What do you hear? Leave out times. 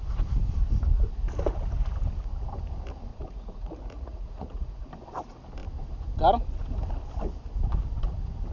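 Wind buffeting the action camera's microphone on an open boat deck.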